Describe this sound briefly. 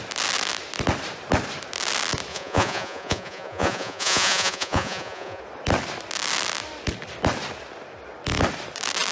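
Fireworks going off shot after shot.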